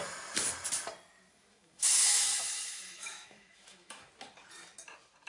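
A pneumatic press crimping press sleeves onto brass fittings: a few small clicks and knocks, then a sudden loud hiss of compressed air about one and a half seconds in that fades over about a second and a half, followed by light metallic clicks as the pressed fitting is handled.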